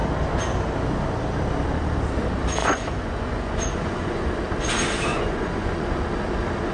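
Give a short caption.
Slow-moving truck traffic: the diesel engine of a Volvo FH tractor unit pulling a trailer runs at low speed in a crawling queue, a steady low rumble.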